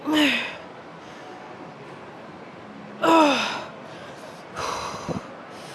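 A woman's loud, strained gasp-grunts of effort, each falling in pitch, two of them about three seconds apart, one per rep as she pushes through a set of squats on a leg machine. About five seconds in comes a breathy exhale with a short knock.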